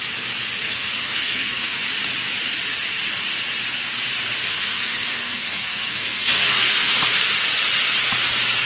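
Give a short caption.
N-gauge model trains, a Kiha 81/82 diesel set and a 201 series electric set, running side by side: a steady hissing rush of wheels on rails over a faint motor hum.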